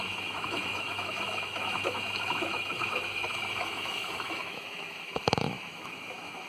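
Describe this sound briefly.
Steady rush of water inside a Siemens dishwasher as it runs its cycle with water coming in past a newly fitted flow-rate sensor.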